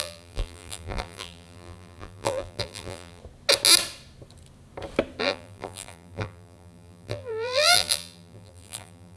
Sound effects > Objects / House appliances
Squeaky chair 1 - Dji-mic3
Subject : My squeaky office chair before applying some WD-40 (it fixed it a charm). Date YMD : 2025 October 21 Location : Indoor. Hardware : Dji-Mic3 internal recording. Weather : Processing : Trimmed and normalised in Audacity.
chair, Dji, grincing, metal, mic3, office-chair, Omni, squeak, squeaky, squeeky